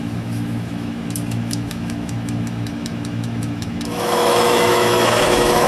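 A click and a run of faint, quick ticks, then an electric hand mixer starts about three and a half seconds in and runs steadily, its beaters churning flour and cocoa into crumbly cookie dough in a glass bowl.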